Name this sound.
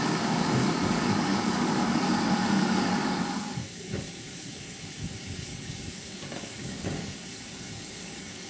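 steam locomotive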